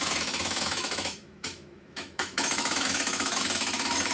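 Cordless impact driver with a deep socket hammering a half-inch nut snug: a loud rapid rattle that stops a little over a second in, gives two short blips, then runs again for about two seconds.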